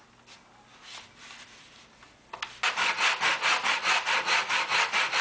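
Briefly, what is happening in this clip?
Hand saw cutting a small MDF block held in a plastic miter box, in two runs of quick, even back-and-forth strokes.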